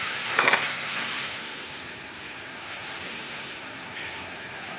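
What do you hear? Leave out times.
Snap-button attaching press punching metal snap fasteners into cloth.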